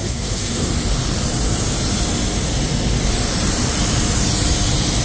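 Compressed air hissing steadily through an Iwata W-300 WB spray gun as it sprays a second coat of paint.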